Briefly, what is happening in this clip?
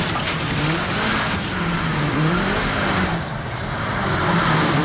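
Car engines rising and falling in pitch over and over, with tyres skidding and spinning in dirt.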